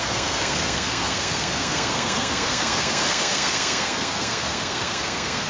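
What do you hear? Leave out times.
Storm waves breaking on Lake Superior's shore in strong wind.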